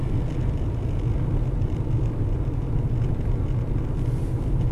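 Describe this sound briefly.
Car driving, heard from inside the cabin through a dashcam microphone: a steady low rumble of engine and road noise.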